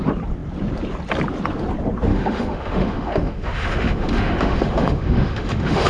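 Water sloshing against the hull of a small boat, with wind on the microphone and scattered irregular clicks and knocks.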